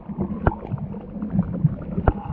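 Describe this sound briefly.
Water falling from a fountain spout and splashing steadily into a shallow pond.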